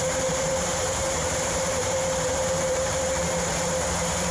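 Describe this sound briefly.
Airbus A400M's four turboprop engines running as it taxis: a steady propeller drone with a held whine.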